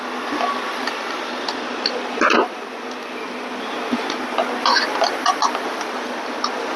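Small clicks and ticks of a screwdriver working the screws of a plastic mini dome CCTV camera housing, several coming close together later on, with one louder short noise about two seconds in.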